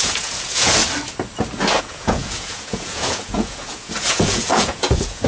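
Boxes being handled and carried: scattered knocks, thumps and footsteps with some rustling, the loudest thump about four and a half seconds in.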